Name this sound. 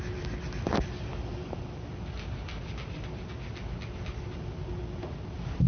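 child voice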